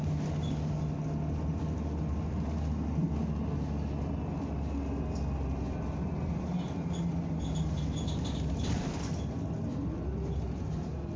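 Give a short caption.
Cabin sound of a NABI 45C-LFW city bus under way, its compressed-natural-gas engine running with its note shifting as the bus changes speed.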